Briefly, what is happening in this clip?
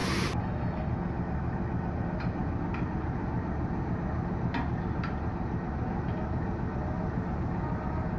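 GEU-20 diesel locomotive running with a steady low rumble and a few faint clicks.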